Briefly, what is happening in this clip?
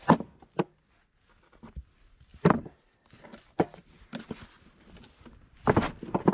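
Rocks knocking and clattering as they are set and dropped by hand into a steel tractor loader bucket already heaped with stones. The sharp clacks come in irregular clusters.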